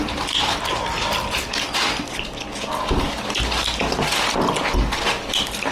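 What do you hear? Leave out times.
People eating momos by hand with their mouths close to the microphone: irregular wet chewing and lip-smacking clicks.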